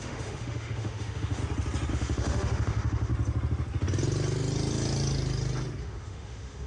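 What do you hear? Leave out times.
A motorbike passes close by.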